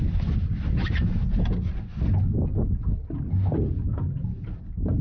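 Handling noise while a spurdog is unhooked in a small boat: short knocks and rustles over a steady low rumble.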